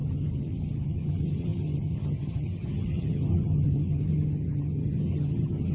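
Motorboat engine running steadily under way, a constant low hum, with a steady hiss of wind and water over it.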